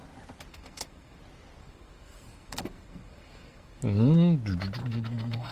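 A few sharp clicks as the ignition key is turned in a Ford Ranger's lock to start it. No engine running is heard. About three and a half seconds in comes the loudest sound: a man's drawn-out wordless voice, rising and falling in pitch.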